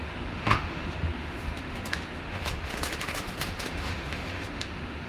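A run of light, irregular clicks and taps at a desk, with one sharper knock about three-quarters of a second in.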